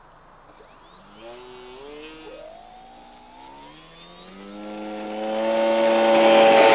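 Electric motor and propeller of a Multiplex Mentor RC model plane spooling up for takeoff: a whine that climbs in pitch as the throttle opens from about one and a half seconds in. It grows loud as the plane rolls past on its takeoff run, loudest about six and a half seconds in, and drops slightly in pitch as it goes by.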